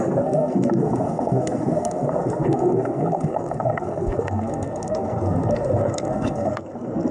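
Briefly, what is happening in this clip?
Scuba diver breathing through a regulator, heard underwater.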